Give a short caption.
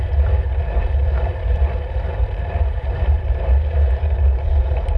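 Wind buffeting the microphone of a handlebar-mounted camera on a moving road bike: a loud, steady low rumble, with road noise from the tyres underneath.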